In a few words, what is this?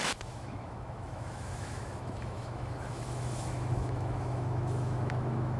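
golf shot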